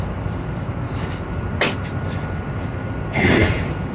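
A man breathing hard mid-burpee: short puffs of breath, a single sharp click a little under two seconds in, and a heavy exhale about three and a half seconds in as he comes up to standing.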